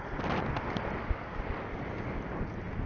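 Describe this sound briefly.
Wind rushing over a moving action camera's microphone while rollerblading along an asphalt road.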